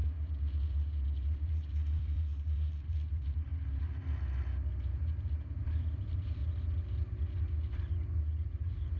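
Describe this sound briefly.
Race car engine heard through a hood-mounted camera, running loudly and steadily as the car laps an oval track.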